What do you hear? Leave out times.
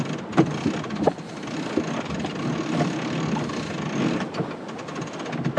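Steady rush of wind and water along a sailboat's hull under sail, with a few sharp knocks and clicks scattered through it.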